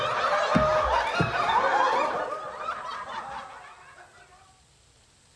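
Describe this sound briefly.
An audience laughing together, many voices at once.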